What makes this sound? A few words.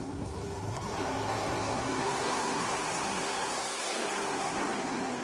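race car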